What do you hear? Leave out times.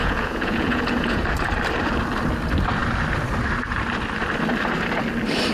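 Electric mountain bike (Merida eOne-Sixty) descending a dirt singletrack: the tyres roll over packed dirt and loose stones with a steady rushing noise, and the bike rattles and clatters over bumps.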